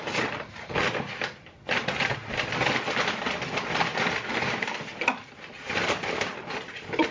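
A paper takeout bag rustling and crinkling as hands rummage inside it and pull out food containers, with a short lull about one and a half seconds in.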